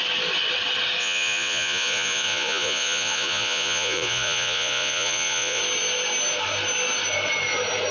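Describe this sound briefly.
Abrasive cut-off saw grinding through the crimped steel end fitting of a hydraulic hose. It makes a steady, loud grinding hiss, with a high whine that drops slowly in pitch as the cut goes on.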